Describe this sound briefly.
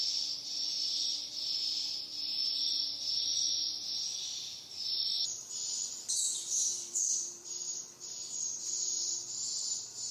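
Tweeter speakers in a swiftlet house playing a recorded edible-nest swiftlet call, which lures the birds in to roost and nest.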